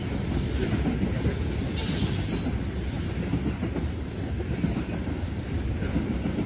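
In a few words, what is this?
freight train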